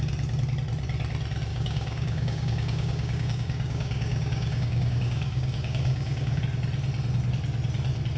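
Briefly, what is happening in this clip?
2007 Harley-Davidson Electra Glide Classic's 1584 cc (96 cu in) air-cooled Twin Cam V-twin idling steadily, a fast, even low pulse with no revving.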